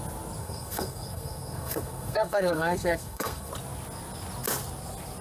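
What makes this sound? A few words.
wooden club strike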